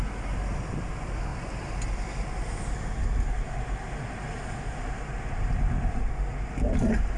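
Road and engine noise inside a car's cabin at highway speed: a steady low rumble with tyre hiss.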